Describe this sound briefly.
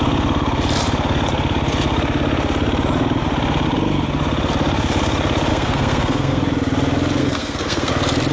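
Dirt bike engine running at low speed, the revs rising and falling, while brush and branches crackle and scrape against the bike.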